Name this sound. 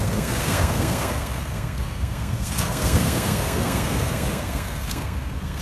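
lake waves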